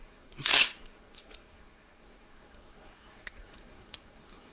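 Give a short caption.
Cordless ratchet running in short bursts to run down the thermostat housing (water neck) bolts.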